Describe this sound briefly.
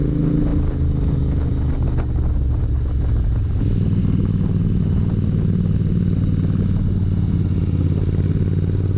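Motorcycle engine running at riding speed, heard from the rider's own bike. The engine note eases off and picks up again a few times as the throttle is closed and reopened.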